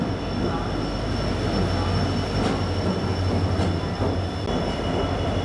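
A WDP4D diesel-electric locomotive with its 16-cylinder two-stroke EMD engine rolls slowly past along the platform as it draws in, giving a steady low engine drone and rumble. Steady high-pitched whining or squealing tones sit over it, with a few faint knocks from the wheels.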